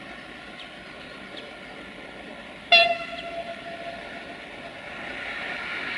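Siemens Desiro VT642 diesel multiple unit sounding one short horn blast about two and a half seconds in, the tone hanging for about a second. Its running noise then grows steadily louder as it approaches.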